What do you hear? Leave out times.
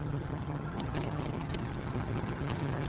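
Wind rushing over the microphone and a bicycle rattling over city pavement while riding, with a steady low hum underneath.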